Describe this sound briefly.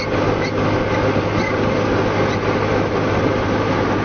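Sonalika DI 750 tractor's diesel engine running steadily as the tractor drives at speed, with loose metal rattling and clanking at irregular moments over the road.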